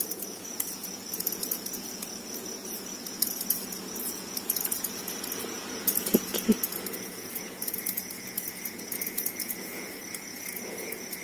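Thin metal knitting needles lightly clicking and ticking as wool stitches are worked, in small irregular taps, over a faint steady high-pitched tone.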